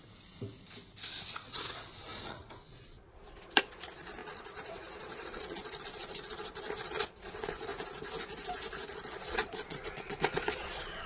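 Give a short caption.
Sandpaper rubbed rapidly back and forth by hand along an old hammer's wooden handle, a dense scratchy rasping.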